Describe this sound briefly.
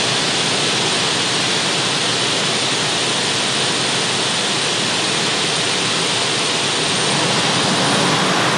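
A multi-engine modified pulling tractor running after its pull, its engines idling and blipped up now and then.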